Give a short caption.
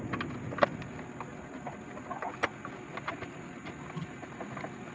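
Plastic hull of a Heng Long 3918 Abrams RC tank being pried apart by hand: scattered sharp clicks and snaps as the unscrewed upper hull is worked loose from the lower hull.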